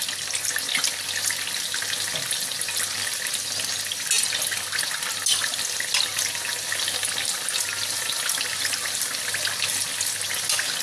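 Hot cooking oil in a frying pan sizzling with a steady hiss, broken by a few sharp clicks about four and a half, five and a half and ten and a half seconds in. Near the end, pastries are lowered into the oil, which bubbles around them.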